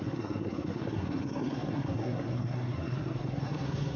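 A motorbike engine running steadily at low revs, with a fast, even pulsing hum.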